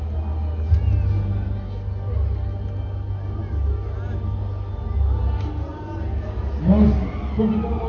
Maragogipe, BA, Brasil - Carnaval de Maragujipe 2014
Audio capturado na Praço Antonio Rebolsas em Maragujipe - BA, no dia 02 de Março de 2014.